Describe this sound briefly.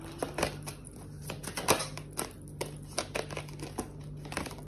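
Tarot cards being shuffled and handled: soft, irregular clicks and flicks of card stock, quiet, over a faint steady hum.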